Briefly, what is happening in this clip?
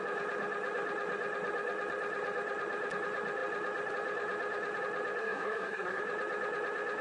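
Electric motor/generator and heavy steel flywheel spinning at a constant speed: a steady machine whine made of several held tones with a slight waver.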